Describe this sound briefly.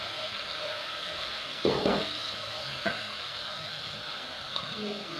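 Cumin seeds and a bay leaf sizzling steadily in hot oil in a steel pot.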